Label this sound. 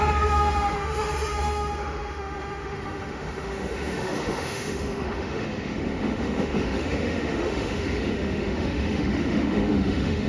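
freight train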